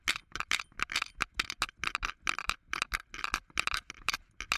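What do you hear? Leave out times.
Camera mount and harness on the back of a trotting Alaskan Malamute rattling with each stride.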